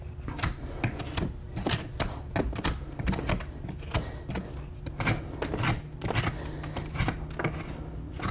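Hoof knife paring dried soil and flaky sole from a draft horse's hind hoof, which is hard and dry: a run of short, quiet scrapes and clicks at an uneven pace.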